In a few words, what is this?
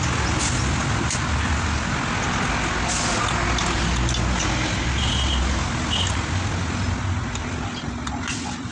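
traffic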